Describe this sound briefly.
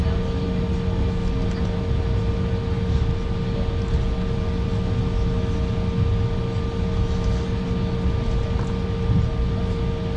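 Cabin noise of an Embraer 195 taxiing after landing: a steady drone from the GE CF34 turbofans at idle and the cabin air system, with several steady humming tones over a low rumble.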